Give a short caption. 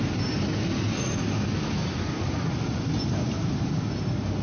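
Busy street ambience: a steady rumble of road traffic under the scattered chatter of a crowd of people.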